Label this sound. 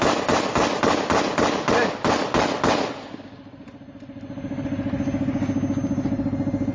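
gunfire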